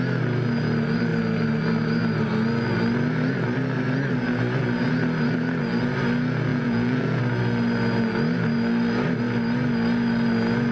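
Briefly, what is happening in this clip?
Quadcopter's brushless outrunner motors and propellers running steadily in flight, heard close up from the frame as several close-pitched tones.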